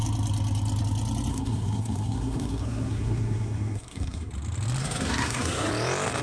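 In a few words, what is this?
drag racing vehicle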